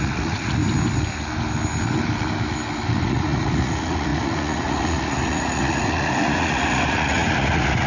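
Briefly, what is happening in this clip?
Large multirotor agricultural spraying drone in flight.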